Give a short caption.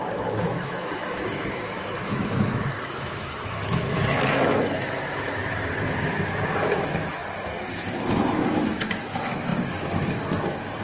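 Model GWR 56xx tank locomotive, no. 6639, running round the layout.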